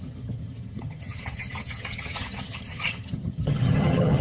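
Pump-spray bottle of watermelon hydrating face mist sprayed several times in short hissing puffs, followed by a low rumble of the bottle being handled near the end.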